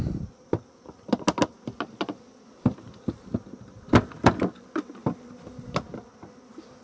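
Sharp, irregular wooden knocks and clunks as a plywood bee-vacuum box is handled and lifted on a beehive's wooden lid, over a faint steady hum of honey bees. There is a dull rumbling bump at the very start.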